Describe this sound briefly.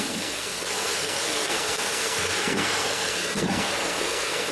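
Butter and onion sizzling in an Instant Pot on sauté mode, with raw cauliflower florets dropped in by hand landing in the pot as about five short thuds.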